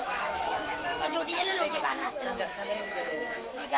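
Many people talking at once in overlapping chatter, with no single voice standing out, over a faint steady high tone.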